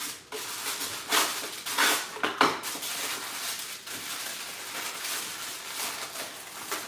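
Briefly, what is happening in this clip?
Kitchen handling sounds.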